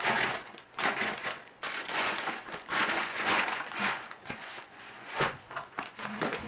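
White plastic postal mailer bag crinkling and rustling in irregular bursts as it is cut open with scissors and pulled apart to get a taped cardboard box out.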